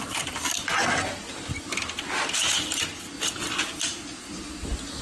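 Plastic drag chain links clicking and rattling as the folded chain is pressed into a tight-fitting extrusion. Irregular short clicks throughout, the sharpest a little past three and a half seconds in.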